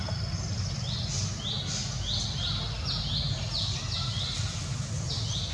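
A bird calling in a quick series of short, falling chirps, about ten of them, over a steady low rumble of outdoor background noise.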